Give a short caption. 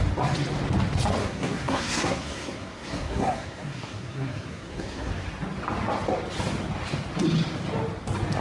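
Grappling on foam mats: irregular thumps and scuffles of bodies, hands and feet hitting and sliding on the mats as pairs roll in jiu-jitsu sparring.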